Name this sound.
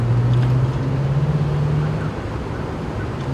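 vehicle engine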